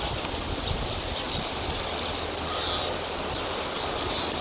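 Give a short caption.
Outdoor ambience.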